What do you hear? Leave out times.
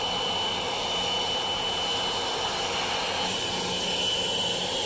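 Boeing 777-200ER's two turbofan engines idling as the airliner taxis in to park: a steady jet whine with a high whistle over a low hum.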